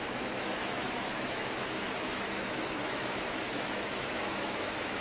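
Pedestal electric fan running: a steady rushing of air with a faint low motor hum underneath.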